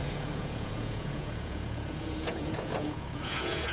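An engine idling steadily with a low rumble, with a couple of faint clicks about two and a half to three seconds in and a short rushing noise near the end.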